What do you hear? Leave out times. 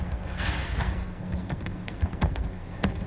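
Typing on a computer keyboard: irregular keystroke clicks.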